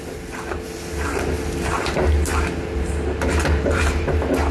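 Metal spatula scraping and clicking against an aluminium kadai as thick moong dal halwa is stirred, in irregular strokes, over a steady low hum.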